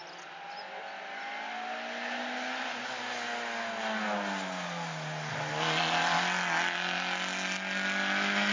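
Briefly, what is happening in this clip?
Small hatchback rally car's engine revving hard at full throttle.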